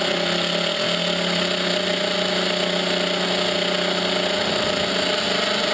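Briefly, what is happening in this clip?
Quadrixette 30 FPV quadcopter's electric motors and propellers, recorded from the on-board GoPro: a steady, loud buzzing whine whose pitch wavers slightly with the throttle as it flies.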